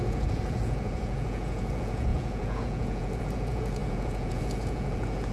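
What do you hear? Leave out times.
Room tone of a concert hall between songs: a steady low hum under a noise haze, with a few faint rustles and clicks.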